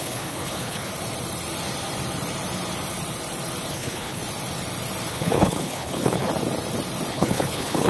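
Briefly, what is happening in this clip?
A ship's engine running steadily under a constant rush of wind and sea noise.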